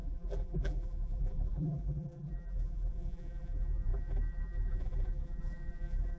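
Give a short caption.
Jeep Cherokee XJ's 4.0-litre straight-six engine running with a steady low rumble as the Jeep backs out, a few light clicks and rattles over it.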